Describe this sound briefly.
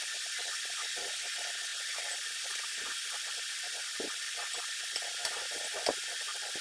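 Whole fish frying in hot oil in a nonstick pan.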